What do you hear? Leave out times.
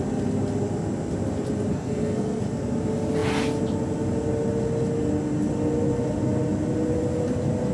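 Transilien line P train running, a steady rumble with motor tones slowly rising in pitch.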